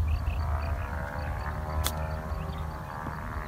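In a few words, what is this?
golf shot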